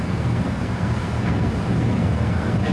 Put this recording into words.
participants in ignaz schick, martin tétrault, and joke lanz's turntable workshop interpret the sounds of the rainstorm happening outside in realtime. the sounds of the rain and thunder can be heard through the open windows.